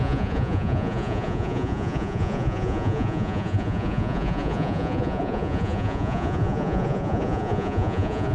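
Tank engines and tracks in motion: a loud, steady, deep drone and rumble with clatter mixed in.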